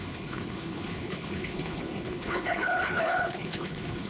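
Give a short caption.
A hen clucking.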